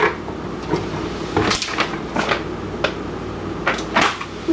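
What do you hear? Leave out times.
Hard plastic parts of a party drink fountain being handled and fitted together: irregular sharp clicks, taps and light clatters of plastic on plastic and on the countertop.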